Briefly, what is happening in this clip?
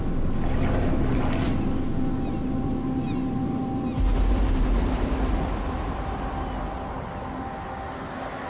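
A steady rushing noise like surf.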